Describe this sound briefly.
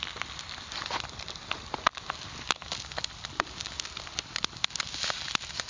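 Wood campfire crackling, with irregular sharp snaps over a steady hiss.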